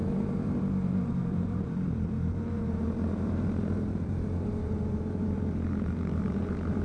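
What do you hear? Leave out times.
Motorcycle engine running on the move.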